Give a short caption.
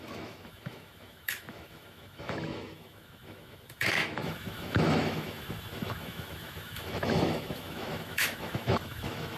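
Hand tools and the metal motor housing of an old metal cutting machine being handled on a workbench.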